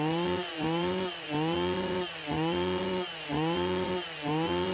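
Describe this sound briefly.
Kioritz SRE3600 brush cutter's 36cc two-stroke engine idling.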